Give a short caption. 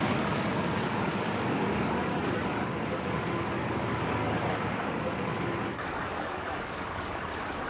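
Steady rushing noise of moving floodwater, with a vehicle engine running underneath.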